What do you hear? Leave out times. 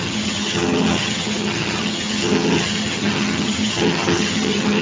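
Pressure washer running steadily, its high-pressure water jet hissing as it blasts softened paint off bare steel car body panels, over the hum of the washer's motor and pump.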